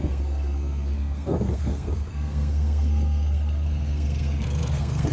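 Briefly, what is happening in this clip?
A car engine running as a hatchback drives slowly past close by, with strong wind buffeting the microphone.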